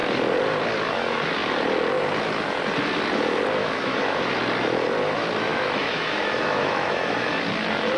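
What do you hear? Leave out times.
Motorcycle engines running and revving inside a steel mesh globe of death, the engine note rising and falling.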